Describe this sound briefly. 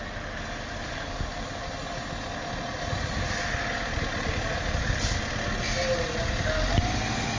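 A fire engine's engine running and building as the truck pulls out.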